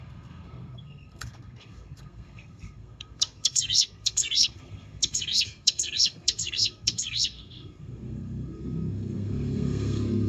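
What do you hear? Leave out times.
Hill prinia (ciblek gunung) singing.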